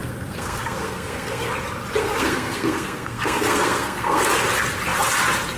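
Water sloshing and trickling, with a few irregular louder surges in the second half.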